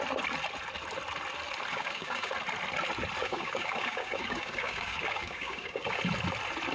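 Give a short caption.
Steady rush of water running through a mesh-net fish trap.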